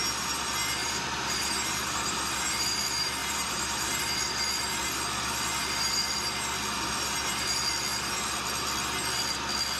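Cincinnati No. 2 cutter grinder's wheel cylindrical-grinding the bearing surface of a rotating steel line boring bar. The grinding hiss is steady and even, with a constant machine hum underneath.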